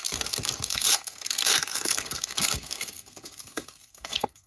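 Foil Pokémon TCG booster pack being torn open and its wrapper crinkled in quick, irregular rustles and tears. The rustling dies away about three seconds in.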